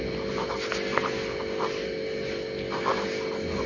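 A steady electrical hum with faint, scattered scratches of a felt-tip marker writing on paper.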